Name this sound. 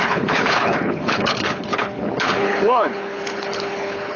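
ammunition belt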